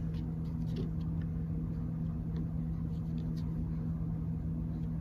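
A steady low hum with a few faint, scattered soft ticks as hands pinch, press and set small pieces of soft clay down on a canvas-covered table.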